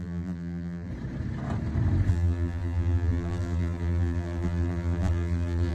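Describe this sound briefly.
A jon boat's motor running low.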